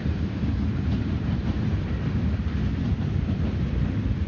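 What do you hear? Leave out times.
Tank cars and covered hopper cars of a fast CSX manifest freight train rolling past close by: a steady rumble of steel wheels on rail, with clickety-clack from the wheels over rail joints.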